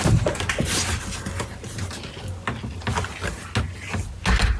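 Homemade folding pass-through door being folded and closed by hand: light knocks and rustling as the hinged panels are handled, then a solid thump at about four and a half seconds as the door shuts into its frame.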